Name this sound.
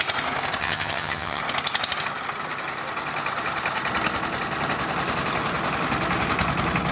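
boat engine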